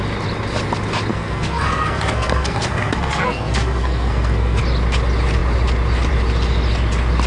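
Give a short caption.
Tennis rally on a clay court.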